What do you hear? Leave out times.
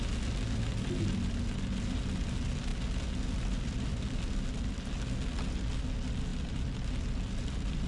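Inside a car driving in heavy rain: steady engine and road rumble with rain on the roof and windshield and tyres hissing on the wet road.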